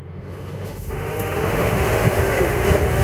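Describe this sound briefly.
Cabin sound of a VAZ-2120 minivan driving on a rutted dirt track: its engine is running and its mud tyres are rolling in a steady low drone.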